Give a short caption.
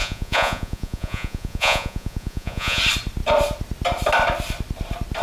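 Drywall taping knife scraping and tapping against a mud pan and the wall as joint compound is spread on a corner.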